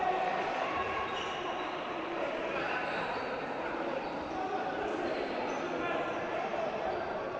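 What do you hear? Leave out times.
Echoing sports-hall ambience during a stoppage in a handball match: players' and spectators' voices, with a handball bouncing on the court floor.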